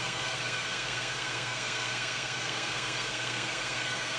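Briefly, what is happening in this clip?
Grizzly G0776 metal lathe running steadily under power feed, its motor and gears humming as the tool takes an automated turning pass along a cold-rolled mild steel bar.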